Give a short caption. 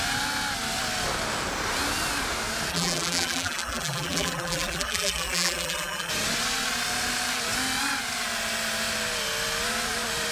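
FPV quadcopter's electric motors and propellers whining, the pitch rising and falling again and again with throttle, heard from its onboard camera with a low wind rumble underneath.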